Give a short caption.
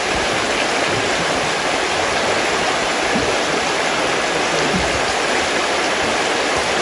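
Shallow, fast-flowing river rushing over a rocky riffle: a steady, even rush of water.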